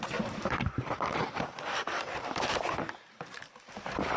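Cardboard packaging being handled and cut open: irregular knocks, clicks and scrapes of cardboard and the box.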